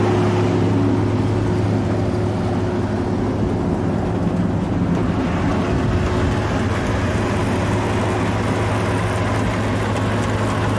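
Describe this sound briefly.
Allis-Chalmers Gleaner A combine running, its Perkins P6 six-cylinder diesel engine holding a steady note under the rushing of the threshing mechanism.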